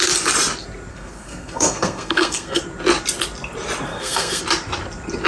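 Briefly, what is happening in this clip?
Two people chewing and biting food: braised beef ribs, crunchy cucumber-pepper kimchi and rice. Many small crunches and mouth clicks go on throughout.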